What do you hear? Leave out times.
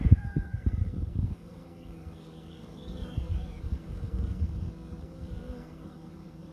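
Honeybees buzzing steadily at the entrance of a small mating nuc.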